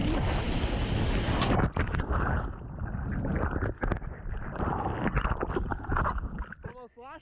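Loud rushing whitewater and wind noise on a surfboard-mounted action camera as the board rides broken surf and plunges into the foam. Near the end a short wavering voice is heard.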